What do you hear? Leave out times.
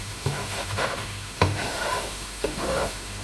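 Chicken and onions sizzling as they fry in a pot.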